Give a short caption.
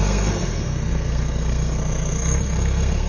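JCB 3CX backhoe loader's diesel engine running as the machine carries a full front bucket of firewood, the revs rising and falling, with a high whine that glides up and down with them.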